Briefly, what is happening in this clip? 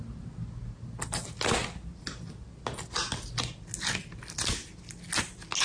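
Hands pressing, squishing and mixing sticky glossy slime in a tray.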